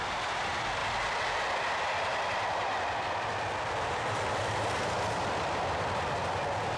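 Train running along the track: a steady, loud noise of wheels on rail.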